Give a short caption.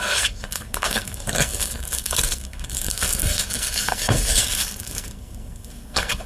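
Trading-card pack wrappers being torn open and crinkled, in several spells of rustling, with scattered sharp clicks and taps from the cards being handled.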